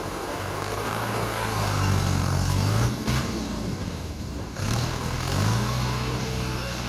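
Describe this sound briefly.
Fiat 80-66 tractor's diesel engine running as it works a front loader.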